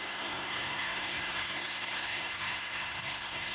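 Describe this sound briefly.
Oster Classic 76 hair clipper with a 3½ detachable blade running steadily, cutting short hair upward against the grain at the back of the neck.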